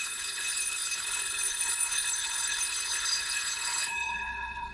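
Equity by La Crosse Minibell windup alarm clock's mechanical bell alarm ringing loudly and steadily. It stops sharply about four seconds in, leaving the bell's tone fading briefly.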